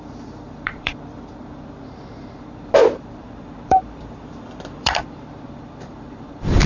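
Handling noise while slices of cured coppa are laid by hand onto a pizza from a plastic board: a few sharp clicks and taps, several in quick pairs, and two brief rustles, over a faint room hum.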